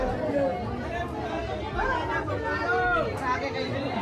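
Crowd of people talking over one another, with a louder voice calling out about two seconds in and again around three seconds in.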